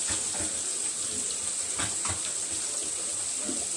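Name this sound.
water tap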